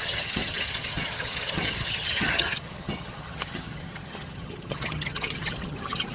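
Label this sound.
pouring water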